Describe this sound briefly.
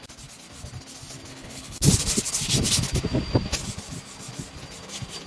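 Sandpaper rubbed by hand back and forth over bare wood.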